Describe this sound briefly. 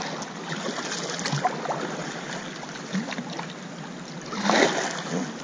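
Double-bladed kayak paddle dipping and splashing in calm sea water as a fishing kayak is paddled along.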